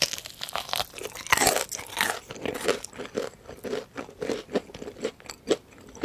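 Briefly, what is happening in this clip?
Close-miked crunching and chewing of crispy battered fried chicken, steady crisp crackles throughout.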